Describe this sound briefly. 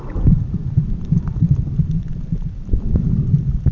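Muffled underwater sound picked up by a submerged camera.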